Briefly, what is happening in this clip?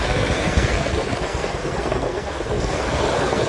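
Small Baltic Sea waves breaking and washing up onto a sandy beach, a steady surging wash that swells and eases.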